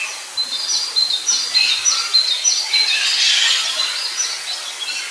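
Small birds chirping and twittering, a series of quick, high, downward-sliding chirps about half a second in, then a denser cluster of calls.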